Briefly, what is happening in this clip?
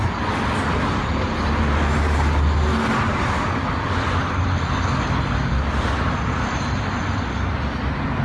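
Steady street traffic.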